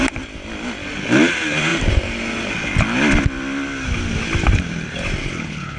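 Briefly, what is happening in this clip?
Motocross bike engine close to the microphone, revving up and falling back again and again as the throttle is worked over jumps and along the track. Several sharp knocks and some clatter come through as the bike lands and hits bumps.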